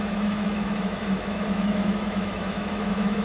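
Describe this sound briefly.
Stone-cutting saw with a diamond blade running and spinning free, not yet cutting: a steady motor hum.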